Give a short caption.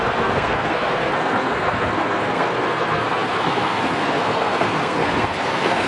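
Small stream rushing and splashing through its narrow, stony bed.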